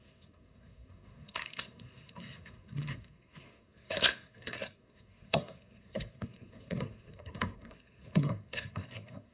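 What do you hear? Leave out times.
Red slime being squeezed and stretched by hand, giving a quick run of sharp clicks and pops.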